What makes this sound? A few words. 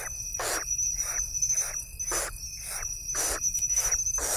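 owl chick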